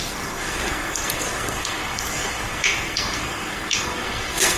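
Hot oil crackling in a kadai as a papad fries and is lifted out on a steel slotted spoon: scattered pops and clicks, with two sharper ones near the end.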